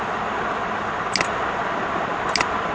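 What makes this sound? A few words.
computer mouse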